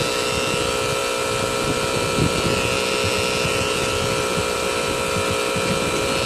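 Electric tattoo machine running with a steady motor hum as the needle works into the skin.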